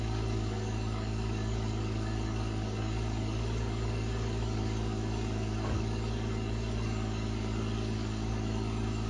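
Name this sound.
car engine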